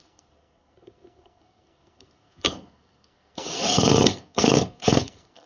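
Cordless drill/driver driving a screw: a sharp click about two seconds in, then the motor runs for about a second, followed by two short bursts on the trigger.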